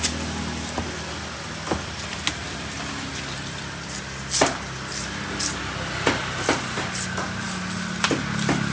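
Scattered knocks and clicks of a knife and a large milkfish being handled on a wooden chopping block, the loudest knock about four and a half seconds in, over a steady low engine hum.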